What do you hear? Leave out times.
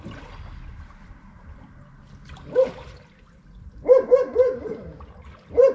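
A dog barking: one bark.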